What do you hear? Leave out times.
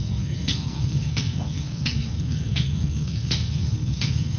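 Insects calling in a steady high-pitched drone.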